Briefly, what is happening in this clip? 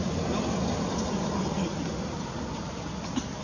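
Steady outdoor background noise: a continuous low rumble and hiss with no distinct calls or events, swelling slightly late on.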